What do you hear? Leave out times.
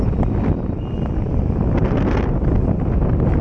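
Wind buffeting the microphone of a phone filming from a moving vehicle, a continuous low rumble with road noise underneath.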